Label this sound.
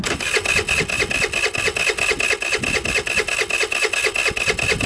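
scooter starter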